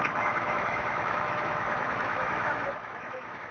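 Fire truck engine running steadily at close range, dropping noticeably in level about two and a half seconds in.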